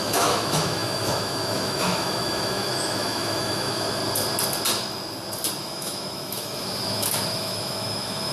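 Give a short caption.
Relays in a 1971 Flohr Otis relay-type 98 UCL lift controller clicking and clattering as they pick up and drop out, over a steady machine-room hum.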